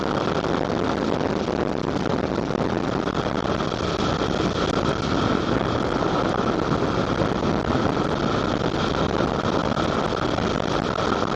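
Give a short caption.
Onboard sound of a motorcycle on the move: the engine runs steadily under a constant rush of wind on the microphone.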